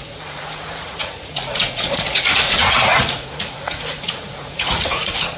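A black Lab and a springer spaniel play-wrestling on a hardwood floor: claws click and scrabble on the boards, with a low grumbling play vocalisation. The scuffling is thickest about one and a half to three and a half seconds in and flares up again near the end.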